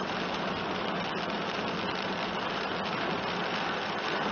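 Steady in-cabin noise of a kei one-box van driving on a wet road: tyre hiss on wet tarmac over a low, steady engine hum.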